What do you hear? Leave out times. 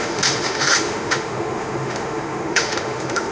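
Plastic model kit parts being handled and pressed together.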